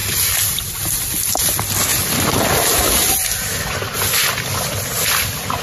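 A wet mesh cage trap rustling as it is handled and carried, with a few scattered clicks and knocks and steps through wet grass.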